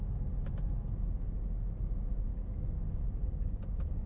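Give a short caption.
Scania S 680 truck's 16-litre V8 diesel cruising at a steady speed, a constant deep rumble of engine and tyre noise heard inside the cab.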